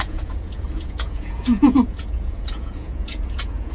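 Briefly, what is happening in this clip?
Crunching and crackling as crisp roast pig skin is torn apart by hand and chewed, with sharp crackles scattered throughout over a low steady rumble.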